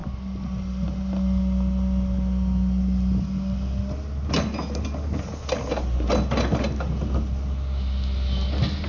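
New Holland excavator's diesel engine running with a steady hydraulic hum while its hydraulic hammer is not striking. From about halfway, scattered metallic clanks and knocks as the hammer is swung and set down.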